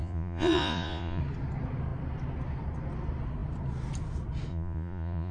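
A woman sighs once, about half a second in: a short breathy exhale that falls in pitch. A steady low hum from inside the car runs underneath.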